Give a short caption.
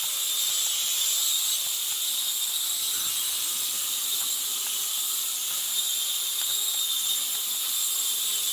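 Syma X5HW toy quadcopter hovering, its four small coreless brushed motors and propellers giving a steady high-pitched whine.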